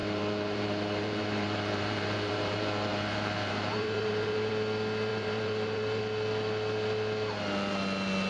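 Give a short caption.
Brushless electric motor and propeller of an RC plane in flight, heard from on board.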